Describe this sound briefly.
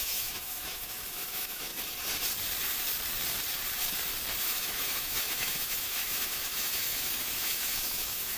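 Oxy-fuel cutting torch hissing steadily as it burns through a steel car leaf spring.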